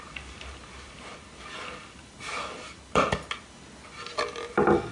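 Crumbly ground mixture sliding off a wooden board into a wooden bowl with soft rustling swishes, then the board knocking against the bowl's rim: one sharp wooden knock midway, followed by a few lighter knocks and scraping near the end.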